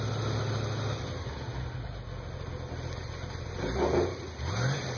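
Boat engine idling steadily, with a brief rise and fall in pitch about four seconds in.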